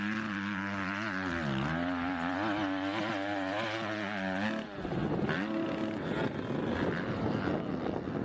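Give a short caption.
Dirt bike engines revving on a motocross track, the pitch rising and falling again and again with throttle and gear changes.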